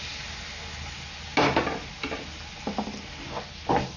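Squid rings sizzling as they go into hot melted butter and oil in a frying pan. A sharp knock against the pan about one and a half seconds in is followed by several smaller knocks and scrapes as they are stirred with a wooden spatula.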